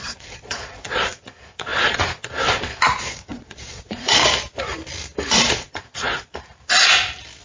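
Irregular close-up rubbing and scuffing handling noises, a hand moving against a dirty single-cylinder ATV engine, with one louder rushing burst about seven seconds in.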